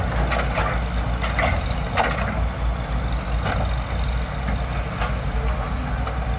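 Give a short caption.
Several hydraulic excavators' diesel engines running steadily, with scattered knocks and clanks throughout.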